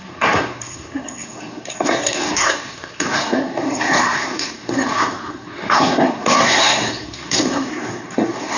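Spatula scraping and stirring flour into a spice mixture in a metal kadhai, in irregular strokes about once or twice a second.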